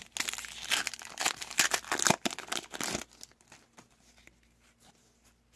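Trading card pack wrapper crinkling and tearing as it is ripped open, for about three seconds. After that only a few faint ticks as the cards are handled.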